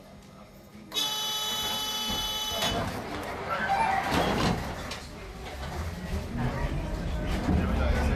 budapest, inside a city tram
inside a city tram, constantly run with some stops and background conversations
international city scapes and social ambiences
Magyarország, European Union